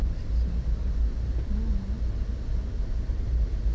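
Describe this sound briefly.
Steady low rumble of a moving passenger train running on the rails, heard from inside the coach.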